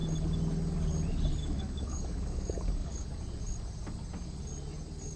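Insects chirping in a steady rhythm, about two high chirps a second, over a low steady hum.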